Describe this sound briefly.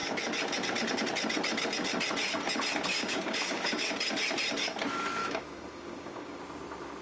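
Okidata Pacemark 3410 9-pin wide-carriage dot matrix printer printing plain text in utility mode.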